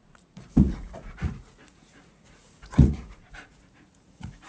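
German Shepherd panting, with four louder breathy bursts, the strongest about half a second in and about two and a half seconds in.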